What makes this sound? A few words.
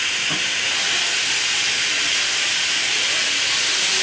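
steam locomotive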